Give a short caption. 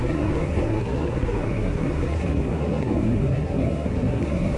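Suzuki Gixxer 155's single-cylinder engine held flat out at steady high revs in its top, fifth gear, with wind rushing past.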